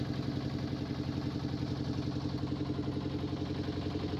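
A boat's engine running steadily with a fast, even throb.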